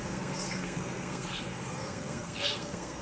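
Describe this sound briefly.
Steady high-pitched insect drone.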